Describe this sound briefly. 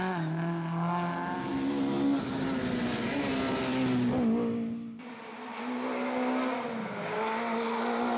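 Rally cars driving hard past at speed, several in turn. Their engines rev up and drop back through gear changes, with tyre squeal in the corners.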